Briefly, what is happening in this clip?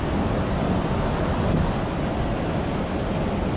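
River rapids rushing steadily.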